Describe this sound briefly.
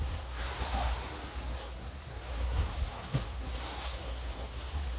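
Kitchen knife slicing a carrot into rounds on a plastic cutting board, over a steady low rumble.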